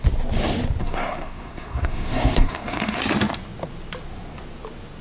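Rustling and handling noises with scattered clicks and knocks, the loudest a sharp knock about two and a half seconds in, as small toiletry bottles and items are picked through.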